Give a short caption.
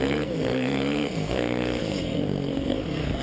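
Motocross bike engine, heard from on the bike, revving hard and dropping back over and over as the rider works the throttle through the track, its pitch rising and falling again and again.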